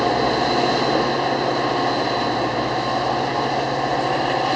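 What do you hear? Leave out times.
Metra EMD F40PH diesel locomotive pushing a commuter train away from the platform, its engine drone and the rumble of the cars fading steadily as it recedes.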